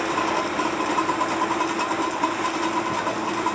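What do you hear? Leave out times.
MTZ-82.1 tractor's four-cylinder diesel running steadily while its hinged rotary cutter spins against the road, breaking up ice: a continuous, even mechanical noise.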